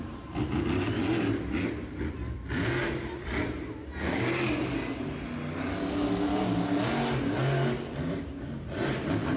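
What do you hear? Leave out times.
Monster truck's supercharged engine revving hard over and over as the truck wheelies and jumps, its pitch and loudness rising and falling with each burst of throttle.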